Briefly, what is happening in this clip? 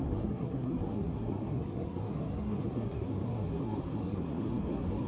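Steady rush of breaking surf with wind rumbling on the microphone.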